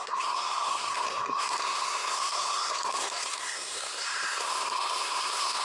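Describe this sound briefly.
Huina RC dump truck's small electric motors whining and gears grinding as the tipper bed works and the truck drives, with short double beeps now and then.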